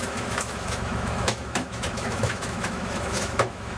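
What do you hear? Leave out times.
Fishing boat's engine running steadily under way.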